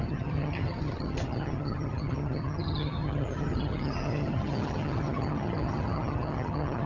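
Outdoor ambience: a low steady rumble with small birds chirping faintly now and then.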